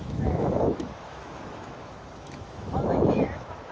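Wind rushing over the microphone of the swinging Slingshot ride capsule, coming in two loud swells about two and a half seconds apart as it swings through the air.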